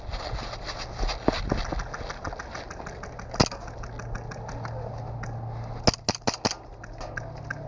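Airsoft gunfire: scattered single sharp pops, then a quick string of about five shots a little after five and a half seconds in, over a steady low hum.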